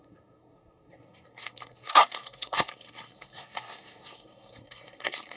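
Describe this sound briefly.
Foil trading-card pack wrappers being torn open and crumpled by hand, with cards handled and stacked.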